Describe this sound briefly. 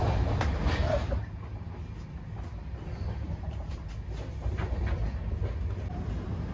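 Steady low rumble of a moving passenger train heard from inside the coach, with a few light clicks.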